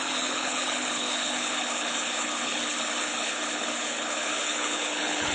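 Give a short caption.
Electric drill with a paddle mixer running steadily, churning rubber granules coated in polyurethane glue in a plastic tub. The motor hum steps up and down in pitch a few times.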